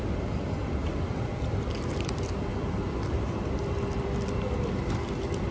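Tangara electric train at the platform giving off a steady low rumble and hum, with a faint steady tone over it. A few faint clicks come about one and a half seconds in.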